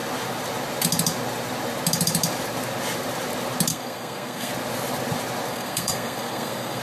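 Computer keyboard keys tapped in short quick bursts: three or four clicks, then five or six, then two pairs of clicks a couple of seconds apart, over a faint room hiss.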